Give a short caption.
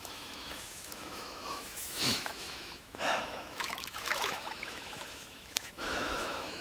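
Water sloshing and splashing in irregular swishes as a hunter moves through shallow marsh water and lifts a shot duck out of it, with a few sharp knocks.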